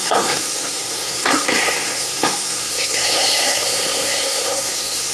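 A metal spoon stirring and lifting a whole chicken in a stainless steel pot of simmering chicken broth, over a steady bubbling hiss from the pot, with a few clinks of the spoon against the pot in the first half.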